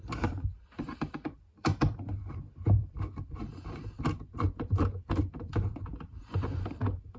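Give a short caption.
Hand screwdriver tightening the face-mask screws on a Schutt F7 football helmet: scattered irregular clicks and knocks of the tool and hands against the plastic shell and hardware, over a low steady hum.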